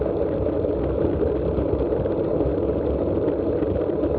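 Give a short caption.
Steady wind and tyre noise picked up by a camera mounted on a road bike riding at about 22 to 26 mph.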